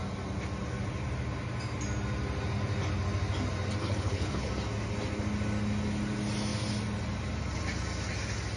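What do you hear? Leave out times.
Two CN EMD SD75I diesel locomotives pulling a grain train past: their engines make a steady, loud low drone, and covered hopper cars follow, rolling by with the rumble of steel wheels on the rails.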